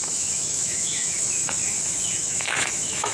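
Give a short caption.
Moulded gym chalk being crushed and crumbled in bare hands.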